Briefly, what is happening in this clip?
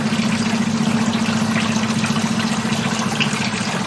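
Birds chirping in short clusters of high calls a few times, over a steady noise of running water.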